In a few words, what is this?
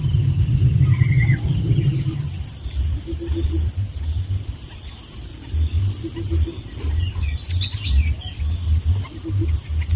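insects and birds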